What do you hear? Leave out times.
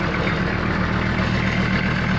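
Kubota M5400 tractor's diesel engine running steadily at idle.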